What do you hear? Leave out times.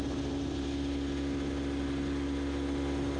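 Outboard motor of a small aluminium tinny running steadily at speed.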